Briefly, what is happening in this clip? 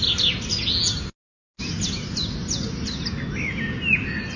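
Birds chirping and singing rapid trills.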